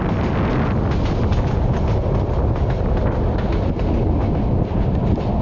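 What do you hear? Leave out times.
Passenger train coaches running along the track, a steady rumble of wheels on rail with a rapid, irregular clatter of clicks, and wind rushing over the microphone.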